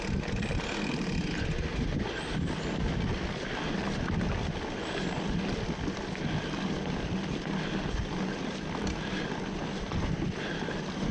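Wind buffeting the microphone during a bicycle ride, over a steady low rumble, with a few sharp clicks.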